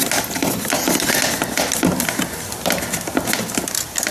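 Irregular small clicks and taps, two or three a second, of a screwdriver turning a mounting screw to fasten a twist-lock receptacle into a generator's plastic control panel, with hands knocking against the panel.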